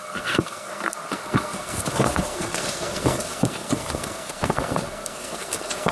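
Footsteps of several people walking briskly over dry grass and dirt: uneven, irregular steps and scuffs. A faint steady hum runs underneath.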